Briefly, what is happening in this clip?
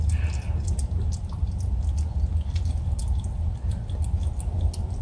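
Young kittens suckling and squirming, making many small wet clicks and smacks over a steady low rumble.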